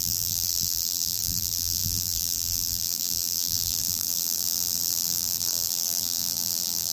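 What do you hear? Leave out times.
Cicadas droning in a loud, steady, high-pitched chorus.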